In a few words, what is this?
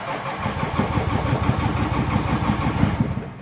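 engine cranking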